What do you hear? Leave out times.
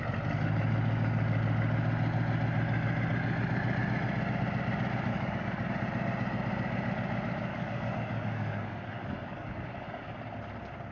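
Scania 142's V8 diesel engine running through a straight-through exhaust, with a deep, steady note.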